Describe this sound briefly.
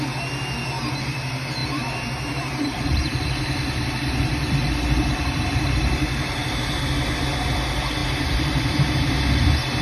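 Ender 3 Pro 3D printer running a print: the stepper motors whine in rising and falling sweeps of pitch as the print head traces curves, over the steady hum of its cooling fans.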